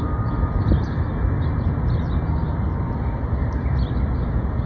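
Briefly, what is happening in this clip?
Steady low outdoor rumble with small birds chirping over it again and again.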